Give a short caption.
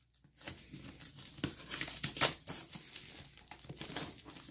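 Plastic shrink wrap on a cardboard box being slit with a pocket knife and torn off, crinkling and tearing in irregular bursts.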